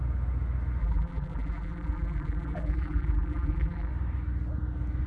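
Electric Mercedes-Benz G580 EQ driving off-road: a steady low rumble with a faint, even hum running through it.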